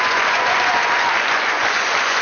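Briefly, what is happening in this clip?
Large audience applauding steadily in a long ovation.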